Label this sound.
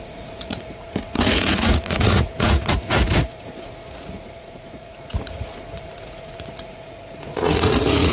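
utility knife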